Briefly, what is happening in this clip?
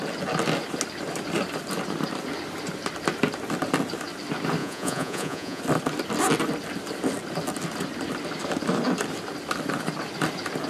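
Rolled paper tubes rustling and clicking as they are woven by hand between the stakes of a paper-tube lampshade on a plastic bowl form, with irregular light taps.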